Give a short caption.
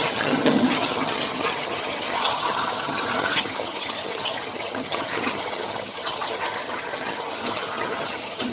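Chicken pieces sizzling in thick spiced masala sauce in a pot, with a silicone spatula stirring and turning them, giving a few soft knocks against the pot.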